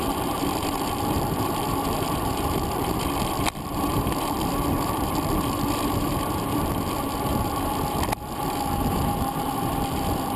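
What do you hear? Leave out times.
Loud, steady wind rumble and road vibration picked up by a handlebar-mounted GoPro Hero 2 on a mountain bike riding a paved trail, with a faint steady hum from the tyres on the asphalt.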